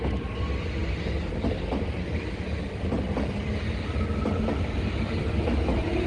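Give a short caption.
NS Sprinter Lighttrain electric multiple unit pulling away.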